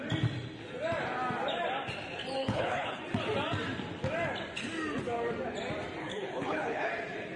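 Basketball bouncing and sneakers squeaking on a hardwood court in an echoing gym. There are many short squeals and scattered knocks, with players' voices in among them.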